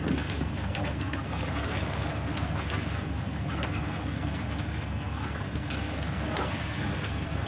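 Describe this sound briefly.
A sailboat's engine running steadily, a low even throb under the wash of water, with a few small knocks and clicks scattered through.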